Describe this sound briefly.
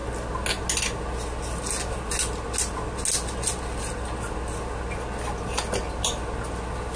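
Scattered light clicks and taps of kitchen utensils as pepper and salt are added to a pan of creamy sauce.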